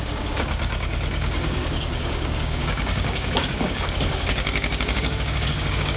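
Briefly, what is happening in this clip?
Same tractor's diesel engine running steadily under load as it tows a trailer heavy with river stones and logs, with a few knocks from the loaded trailer as it rolls over gravel.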